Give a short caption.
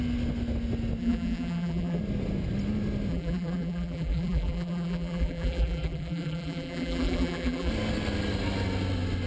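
Kawasaki ZX-6R 636 inline-four sportbike engine heard from onboard over steady wind rush.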